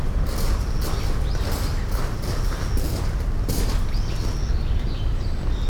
cherry tree, Honpoji, Kyoto - red leaves, gray gravel carpet
gardens sonority, steps, birds, voices
Kyōto-fu, Japan, 31 October 2014, ~14:00